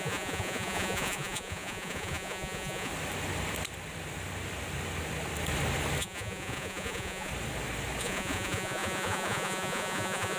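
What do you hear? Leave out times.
Steady rush of flowing river water, with a few abrupt jumps in level where the footage is cut.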